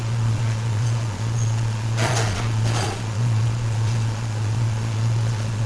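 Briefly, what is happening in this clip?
A steady low hum, like a fan or air conditioner.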